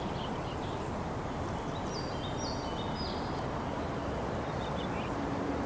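Steady low background noise with a small songbird singing a quick run of short, high, clear notes about two seconds in, and a few fainter notes near the end.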